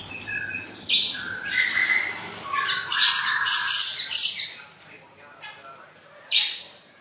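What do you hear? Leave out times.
Caged siri-siri besar songbird singing energetically.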